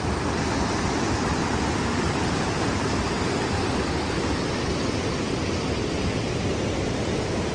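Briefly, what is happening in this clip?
Fast mountain stream rushing over rocks and boulders: a steady, unbroken rush of white water.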